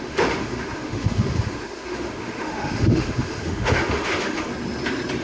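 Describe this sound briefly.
Iveco recycling truck's diesel engine running steadily.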